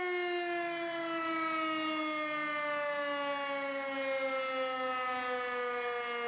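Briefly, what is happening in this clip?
Civil-defence siren.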